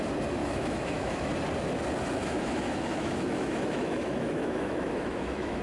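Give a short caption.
Union Pacific manifest freight train's cars rolling past close by: a loud, steady, unbroken rumble of steel wheels on the rails.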